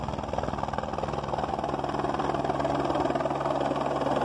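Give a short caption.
Helicopter in flight.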